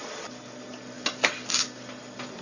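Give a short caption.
Scattered sharp clicks and clinks of lab handling, about half a dozen, as a paper sample bag is taken from a drying oven and a small crucible is set on an analytical balance's weighing pan.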